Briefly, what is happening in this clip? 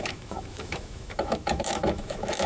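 Irregular small clicks, ticks and metal rattles of a tower CPU cooler being unscrewed and worked loose from a motherboard, in scattered clusters.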